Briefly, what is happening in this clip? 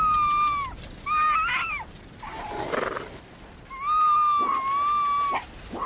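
Cape foxes calling at a honey badger digging into their den.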